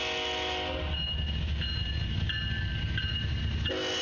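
Nathan K5HLL five-chime air horn on a CSX GE GEVO diesel locomotive blowing close by. It breaks off about a second in, leaving the low rumble of the locomotive passing, and sounds again near the end.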